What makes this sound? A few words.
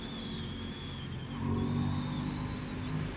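motorcycle engine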